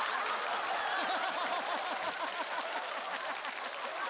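Studio audience laughing and applauding together: a crowd of voices laughing over steady clapping.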